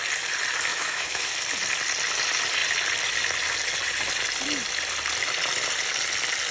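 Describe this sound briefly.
Whole fish frying in hot oil in a pan, the oil sizzling steadily.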